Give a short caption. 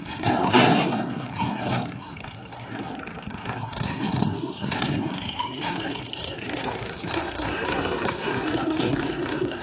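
Mahindra 475 DI tractor's diesel engine running as it pulls a trolley, the sound rising and falling in level, with frequent sharp ticks.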